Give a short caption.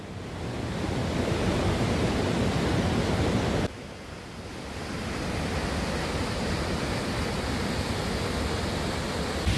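Steady rush of falling water from a waterfall and a small cascade over boulders.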